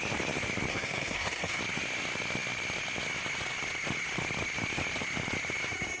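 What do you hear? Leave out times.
Ultrasonic fabric slitting machine running: a steady high whine over a dense, rapid rattle of clicks.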